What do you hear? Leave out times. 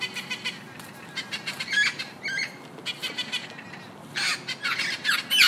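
White cockatoo giving harsh, raspy squawks in rapid runs, in several bouts separated by short pauses.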